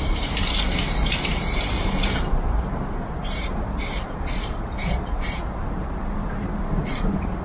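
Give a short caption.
Aerosol spray paint can hissing: several short squirts.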